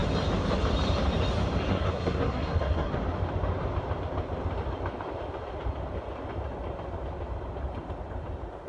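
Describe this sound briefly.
A VIA Rail passenger train passing over a railway bridge, a steady rumble and rail noise.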